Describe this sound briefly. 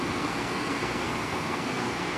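Loram rail grinder grinding the railhead: many motor-driven grinding stones on the rail, with the train's machinery, make a loud, steady, unbroken rushing din with a steady hum under it.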